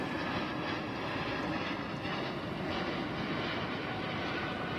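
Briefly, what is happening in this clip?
Airbus A350-1000's twin Rolls-Royce Trent XWB-97 turbofans at climb thrust just after take-off.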